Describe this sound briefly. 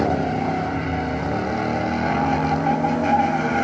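Sport motorcycle engines revved hard over and over for burnouts, the pitch climbing and falling as the throttle is worked, with the rear tyre spinning against the pavement.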